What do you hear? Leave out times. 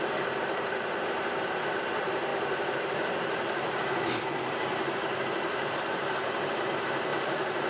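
Metal lathe running steadily with a steady hum and whine while the carbide tool takes a light finishing pass on brass needle-valve stock.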